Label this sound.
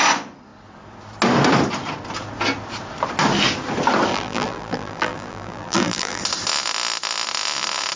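drill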